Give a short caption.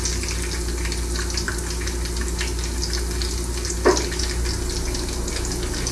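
Bacon frying in an electric skillet: a steady sizzle with faint scattered crackles.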